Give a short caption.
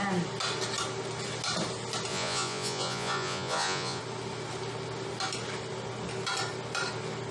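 Metal tongs clinking irregularly against an aluminium pot as pieces of chicken are turned over, over a light sizzle of the chicken and vegetables frying. A steady low hum runs underneath.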